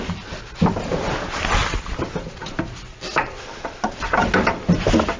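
Metal front-suspension parts of a classic car knocking, clicking and scraping as they are worked by hand: irregular clunks, a short scrape about one and a half seconds in and a quick run of clicks near the end.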